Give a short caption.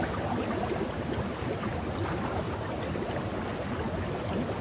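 Hot springs in a salt crust bubbling and gurgling, an even watery crackle with no single loud event.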